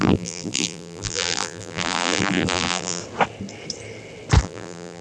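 Phone being handled and repositioned: a few sharp clicks and knocks, a rustling scrape about two seconds in, and a louder knock near the end.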